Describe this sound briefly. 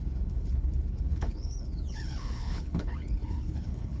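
Steady low rumble of a bus's engine and running gear heard from inside the passenger cabin as it drives.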